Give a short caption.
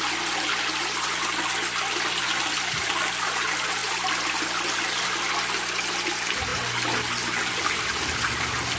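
Water from a bell-shaped fountain nozzle splashing steadily onto the surface of a koi tank, with a faint low hum underneath.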